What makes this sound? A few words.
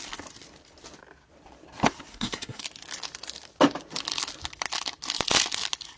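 foil wrapper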